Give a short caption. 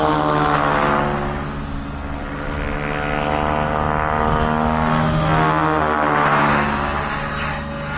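Electric Align T-Rex 600 RC helicopter in flight.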